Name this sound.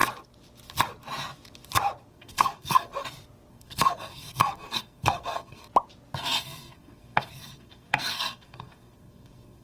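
knife chopping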